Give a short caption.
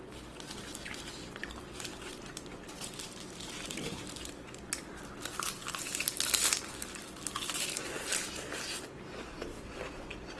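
Close-miked chewing and wet mouth sounds of a person eating marinated raw shrimp (saeujang) with rice, with a few sharp clicks of a spoon against the bowl.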